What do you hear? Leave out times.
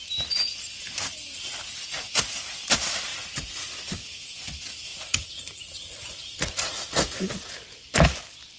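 A steady high insect drone over scattered knocks and clicks.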